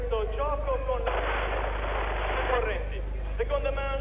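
A sudden burst of crackling noise about a second and a half long, starting about a second in and cutting off sharply, with voices before and after it.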